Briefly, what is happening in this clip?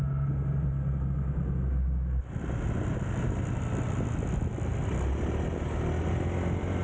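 Motor scooter's engine running steadily as it is ridden, with a noisy rush of road and wind noise over the low hum.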